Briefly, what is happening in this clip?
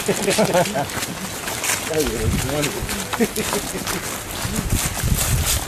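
A group of people walking over dry leaf litter on a forest floor, with an irregular crunching of many footsteps.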